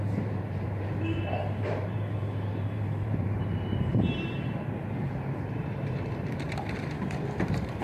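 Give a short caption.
Steady outdoor background noise: a low hum under a broad rush of air and distant sound.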